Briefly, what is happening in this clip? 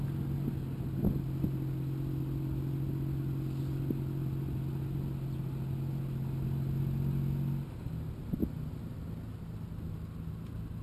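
Tuk tuk's engine running steadily while under way, heard from on board.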